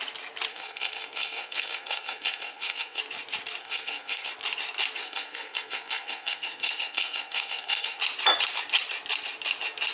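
Stainless steel squeeze-handle flour sifter being worked steadily, its wire agitator rasping the ground buckwheat through the mesh in rapid, even clicks, about five or six a second.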